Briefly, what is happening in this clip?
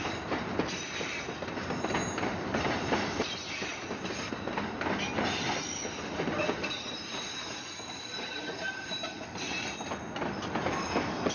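Container freight train's loaded flatcars rolling past close by, a steady dense rattle and clatter of wheels on rail, with many short high-pitched squeals from the wheels.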